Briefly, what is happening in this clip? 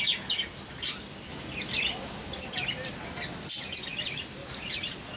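Caged budgerigars and cockatiels calling: short, high chirps scattered irregularly, with a handful much louder than the rest.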